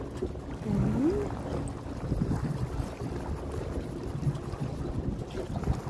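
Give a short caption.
Wind rumbling on the microphone over a steady low hum.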